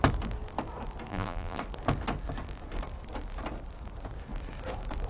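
Scattered light clicks and taps of a steel chain and a homemade welded-chain mirror bracket being handled and locked in place with gloved hands, over a low rumble.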